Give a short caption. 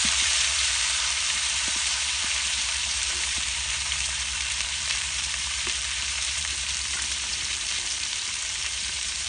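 Diced vegetables sizzling in hot oil in a black iron wok.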